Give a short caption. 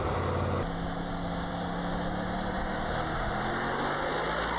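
Mercedes-AMG G 63's twin-turbo V8 running in a string of cut-together shots: a steady low drone.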